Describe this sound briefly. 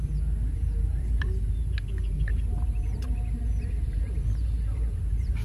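Outdoor ambience of wind rumbling on the microphone, with faint, scattered bird chirps and a few soft handling clicks.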